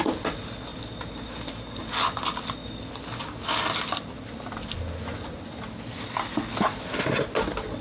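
Sports-card hobby box being opened by hand: short crinkles of the foil card packs as they are pulled out, with a few light knocks as the cardboard box and packs are handled and set down.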